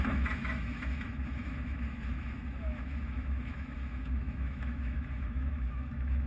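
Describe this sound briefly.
Car engine and wind rush from a camera mounted on the outside of a car at speed.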